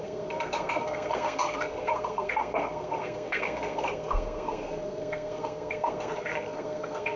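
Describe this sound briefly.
Light, scattered clicks and taps of plastic measuring spoons and small containers being handled on a countertop, over a faint steady hum.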